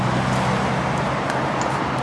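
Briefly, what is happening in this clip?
Steady road traffic noise with scattered sharp clicks.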